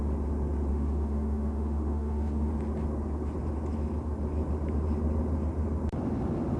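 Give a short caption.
Vehicle cabin noise while driving along a highway: engine and tyre drone.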